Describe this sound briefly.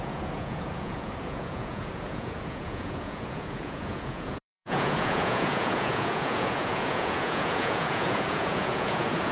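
Waterfall: a steady, dense rush of falling water.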